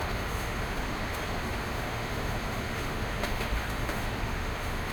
中山區正守里, Taipei City - walking in the Street
walking in the Street, Birds sound, Traffic Sound
Please turn up the volume a little. Binaural recordings, Sony PCM D100+ Soundman OKM II